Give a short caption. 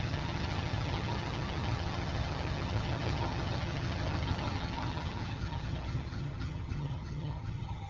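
A machine running with a rapid, steady mechanical beat.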